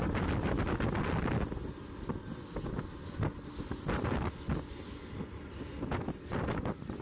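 Wind buffeting the microphone of a camera moving alongside a freight train, over the low rumble of the train's diesel locomotives. The buffeting is heaviest for the first second and a half or so, then eases.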